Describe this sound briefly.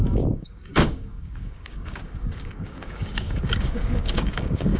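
Crinkling and crackling of a thin plastic food packet handled while walking, many short crackles over a steady low rumble.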